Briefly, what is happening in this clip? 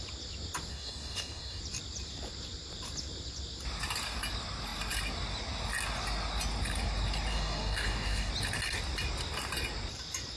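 Long-handled hoe scraping and knocking through dry, stony soil in irregular strokes, over a steady high chirring of insects.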